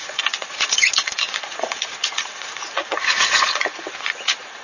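Kitchen things being handled and set down on the worktop: a scatter of light clicks, knocks and clinks, some of them glass, with a faint rustle in between.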